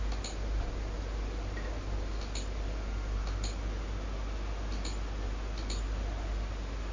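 Computer mouse clicking about six times, a second or two apart, each click a quick double tick of press and release, over a steady low hum.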